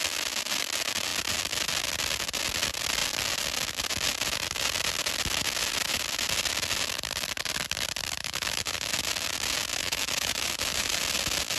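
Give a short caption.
Golden Triangle ground fountain firework burning: a steady hiss of spraying sparks thick with rapid crackling.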